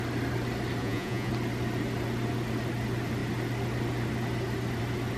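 Steady low hum with a faint even hiss: background room tone, with no other events.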